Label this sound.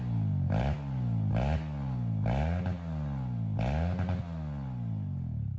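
motorcycle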